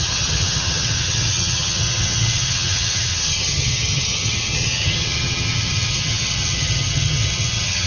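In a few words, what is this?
tattoo machine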